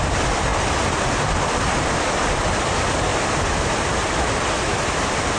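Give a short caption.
Steady rushing of flowing river water, an even noise without any tones or breaks.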